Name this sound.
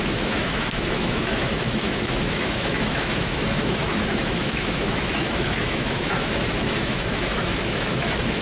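rain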